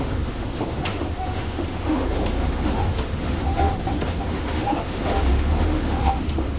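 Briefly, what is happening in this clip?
A vehicle loaded with barrels of water driving along, its engine a steady low rumble with frequent knocks and rattles over the top.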